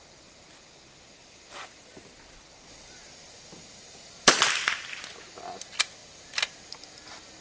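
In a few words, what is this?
rifle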